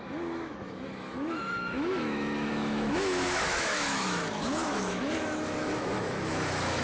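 V8 off-road race vehicles at full throttle; the engine pitch climbs and drops again and again as they shift through the gears. About two and a half seconds in, one passes close with a loud rush of tyres and flung dirt, and engine noise from a following vehicle carries on behind it.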